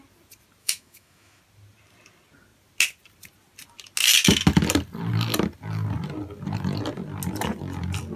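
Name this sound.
spinning top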